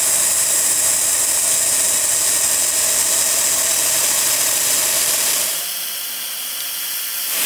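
Handheld fibre laser welder with wire feed welding a butt joint in steel plate: a steady hiss that quietens about five and a half seconds in.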